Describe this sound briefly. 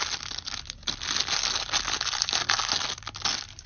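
A few light clicks.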